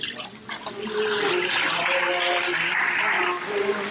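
Water sloshing and splashing in a baptistry pool as a person is raised from immersion and wades through waist-deep water, with voices underneath.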